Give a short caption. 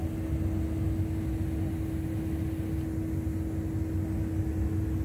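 Steady low rumble of ship's machinery on deck.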